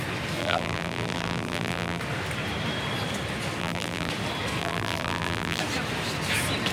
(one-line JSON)
{"title": "Vertrekpassage, Schiphol, Nederländerna - Schipol Plaza ambience", "date": "2018-03-26 11:39:00", "description": "Recorded ambience at the Schipol airport while waiting for my airplane to be ready for takeoff. This is from the big hall in the airport where you also can connect to the underground trains.", "latitude": "52.31", "longitude": "4.76", "altitude": "6", "timezone": "Europe/Amsterdam"}